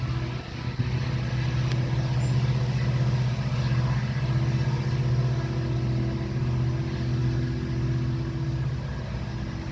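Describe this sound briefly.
Diesel-electric helper locomotives shoving hard on the rear of a loaded coal train: a steady, loud low engine drone.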